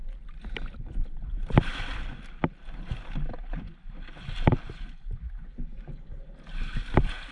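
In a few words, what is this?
water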